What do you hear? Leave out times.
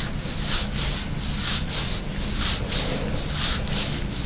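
Hands massaging bare skin on a person's upper back.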